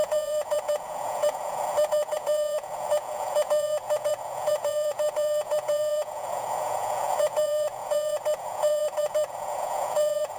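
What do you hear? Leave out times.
Morse code sent by hand on a WB9LPU GoBug semiautomatic (bug) key, heard as a sidetone beeping at about 600 Hz in rapid, uneven runs of dots and dashes.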